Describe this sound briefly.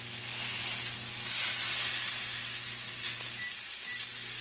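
Kangaroo loin searing in butter in a very hot, smoking pan, sizzling steadily as it is turned with tongs.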